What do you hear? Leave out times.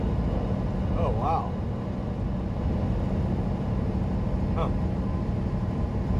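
Semi-truck cruising at highway speed, heard inside the cab: a steady engine drone and road noise with a constant low hum.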